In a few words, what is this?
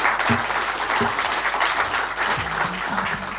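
audience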